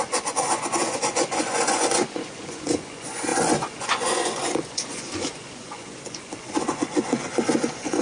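Olfa compass cutter blade scratching a circle into a thin white sheet as it is swung round its centre point. The quiet, scratchy scraping comes in three passes with short pauses between them.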